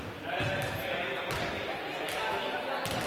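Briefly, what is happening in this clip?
Balls thudding and bouncing on a sports-hall floor many times over, echoing in the large hall, against a background of voices.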